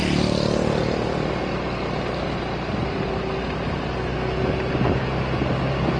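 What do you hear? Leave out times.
Motorcycle engine running steadily while riding along a road, with wind on the microphone.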